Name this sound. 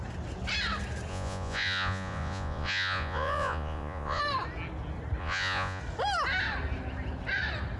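gull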